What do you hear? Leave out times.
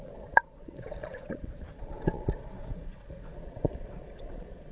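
Underwater sound of scuba divers' exhaust bubbles rising past the camera.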